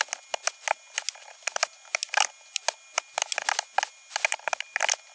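Computer keyboard typing: quick, irregular key clicks, several a second, with short pauses between bursts.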